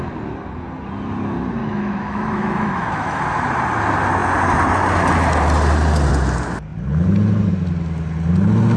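Mercedes SLK 55 AMG's M113 V8, breathing through a RennTech carbon fiber airbox, accelerating toward and past. The engine note rises and falls as it revs and grows loudest as the car nears. After a sudden break about six and a half seconds in, the revs rise and fall twice more near the end.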